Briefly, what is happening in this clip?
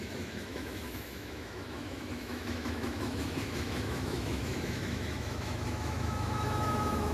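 Freight train passing at track speed: the wheels of hopper cars and boxcars clattering over the rails.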